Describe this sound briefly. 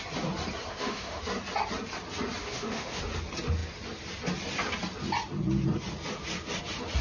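Hands scrubbing and rubbing a wet Alaskan Malamute's soaked fur in bathwater: a continuous swishing, rubbing sound made of many short strokes, with water sloshing.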